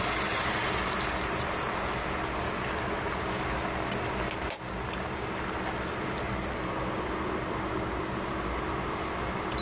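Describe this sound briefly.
Cabbage and carrots steaming and sizzling in a stainless-steel pot over a steady low hum. The hiss grows louder for a long stretch while the glass lid is off.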